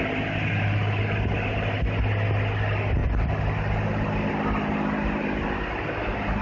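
Touchless automatic car wash machine running: a steady low pump hum under a rushing hiss of water spray.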